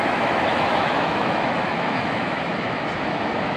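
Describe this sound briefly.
Ocean surf breaking and washing up a sandy beach.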